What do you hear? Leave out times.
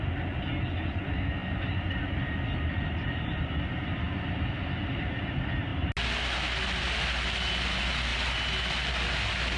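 Steady road and engine noise of a car driving.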